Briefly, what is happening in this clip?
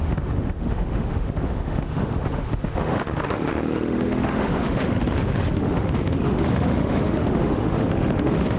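Heavy wind noise buffeting the camera microphone on a moving KTM 690 SMC, with the bike's single-cylinder engine running underneath.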